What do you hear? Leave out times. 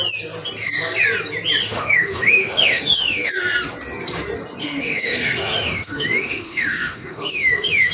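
Caged green-winged saltators (trinca-ferro) singing and chirping, many quick sweeping notes overlapping without a break, over a faint steady low hum.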